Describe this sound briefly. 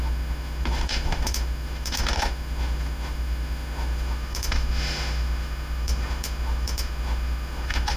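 Typing on a computer keyboard: irregular keystrokes, scattered singly and in quick clusters, over a steady low hum.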